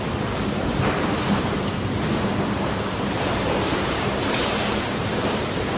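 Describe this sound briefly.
Steady hiss of room noise in a church, with faint footsteps and shuffling as people move about, and a few brief murmured voices.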